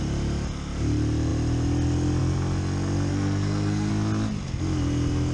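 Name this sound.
motorcycle engine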